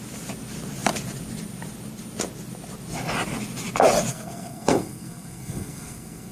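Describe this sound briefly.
Handling noise from an iPhone 6 and its cardboard box being moved by hand: scattered light taps and clicks with a brief rustle.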